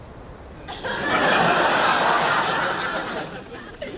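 Sitcom studio audience laughing: a burst of crowd laughter that breaks out about half a second in and dies away over the next few seconds.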